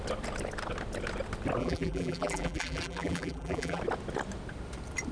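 Irregular small metal clicks and scrapes from a 9/64 hex key turning out the screws on top of a cryostat's vacuum shield, over a steady low hum.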